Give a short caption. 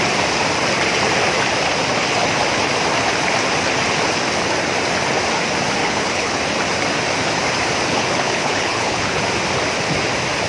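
Waterfall pouring into a rocky pool and stream: a steady, unbroken rush of water.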